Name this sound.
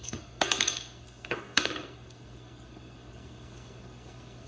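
beer bottle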